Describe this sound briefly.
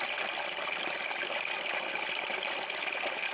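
Small cascade of water pouring from a pipe outlet and splashing into a shallow pool, a steady, even splashing with no change throughout.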